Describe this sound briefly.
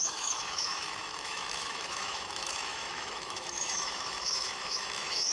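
Radio-controlled 4x4 rock crawler's electric motor and geartrain whining and rattling as it drives, the high whine rising and falling with the throttle several times.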